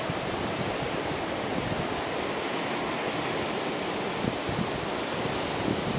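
Steady, even rushing outdoor noise of wind and water by a choppy fjord shore, with no distinct events.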